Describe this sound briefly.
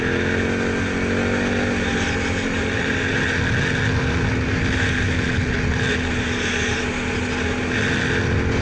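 Can-Am Outlander 1000 XT-P ATV's V-twin engine running under way.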